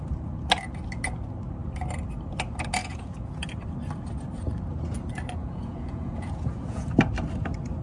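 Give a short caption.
Scattered light metallic clinks and rattles of a spark plug socket and extension being worked down into a plug well to start a new spark plug by hand.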